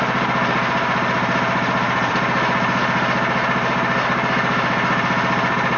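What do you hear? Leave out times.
Woodland Mills HM126 sawmill's gas engine running steadily, unloaded with the blade out of the cut.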